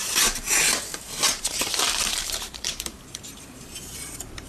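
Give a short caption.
Blue masking tape being peeled off a spray-painted metal typewriter part: a run of irregular short rips and crackles with brief pauses between pulls, and the crinkle of loose tape being handled.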